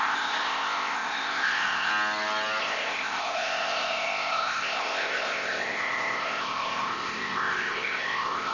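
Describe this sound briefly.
WEN benchtop thickness planer running with a board feeding through.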